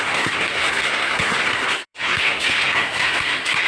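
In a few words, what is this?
loom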